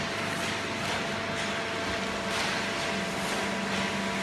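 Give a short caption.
Fully automatic horizontal cardboard baler and its inclined chain feed conveyor running: a steady mechanical hum with a few short clatters.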